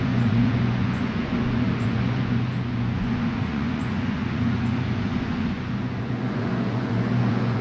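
Steady drone of the cooling fans at a bitcoin mining facility: an even rushing noise over a low hum and its overtone, continuous and unvarying.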